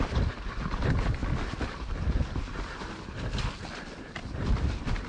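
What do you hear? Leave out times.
Mountain bike being ridden over a rough, soft snowy trail, heard from a camera on the bike or rider: wind buffeting the microphone, with irregular knocks and rattles as the bike goes over bumps.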